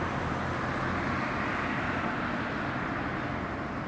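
Steady rushing noise of distant road traffic, swelling a little about two seconds in and then easing off.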